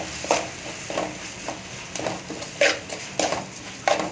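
Metal spatula scraping and stirring a thick onion-tomato masala in a metal kadai, in quick uneven strokes about twice a second, over a faint sizzle of frying oil.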